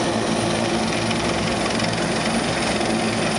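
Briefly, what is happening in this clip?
Rescue helicopter hovering close overhead: a loud, steady drone of rotor and turbine engine.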